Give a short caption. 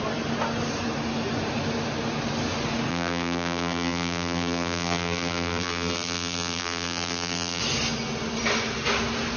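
Factory machinery noise.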